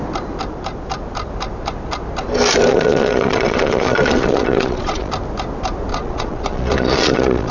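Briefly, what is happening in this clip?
Clock-like ticking, rapid and evenly spaced, in a film soundtrack. Two louder ringing tones rise over it.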